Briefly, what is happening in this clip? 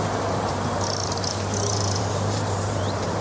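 Late-summer meadow ambience.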